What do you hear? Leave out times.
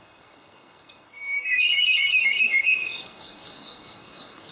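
Ryukyu robin singing: a fainter run of high, quick notes.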